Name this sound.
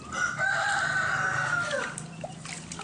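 rooster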